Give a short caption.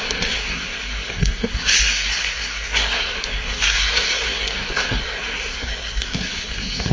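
Sled hockey sled's blades gliding over the ice with a steady low rumble and scrape, broken by frequent clicks and knocks of the stick picks digging into the ice to push along.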